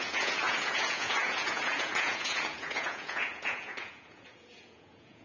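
A class of schoolchildren applauding with dense hand-clapping that dies away about four seconds in.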